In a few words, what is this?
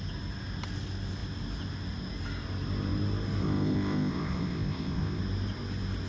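vehicle engine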